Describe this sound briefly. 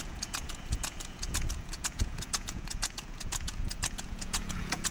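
Water buffalo's hooves clip-clopping fast and steadily on an asphalt road as it pulls a cart at a brisk trot.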